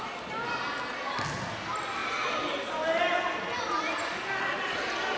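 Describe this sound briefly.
Futsal ball kicked and bouncing on a wooden indoor court, with echoing shouts from players and spectators.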